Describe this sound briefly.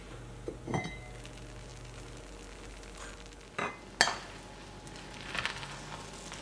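Rice sizzling faintly in a hot cast iron pot.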